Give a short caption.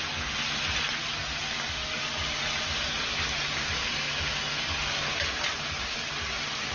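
Onions, tomatoes and garlic sizzling steadily in a hot stainless steel frying pan. A metal spoon clicks against the pan a few times as the mix is stirred.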